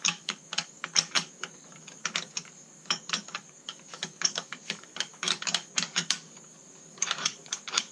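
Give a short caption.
Light metallic clicks and rattles of SKS rifle parts being handled and fitted during reassembly.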